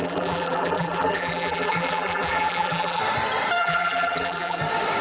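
Basketball bouncing and players' feet thudding on a sports-hall floor during play, irregular and echoing in the large hall. Under it runs a steady set of held tones that shifts to a new pitch about two-thirds of the way through.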